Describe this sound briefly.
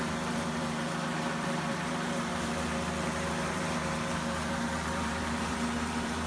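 Engine and propeller of an open-cockpit ultralight aircraft droning steadily in level flight, with no change in pitch.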